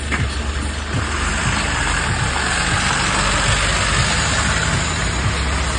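Diesel engine of a Tata 4830 sixteen-wheel truck running steadily close by, a deep, even engine sound.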